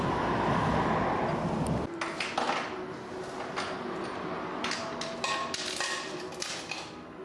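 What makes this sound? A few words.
tools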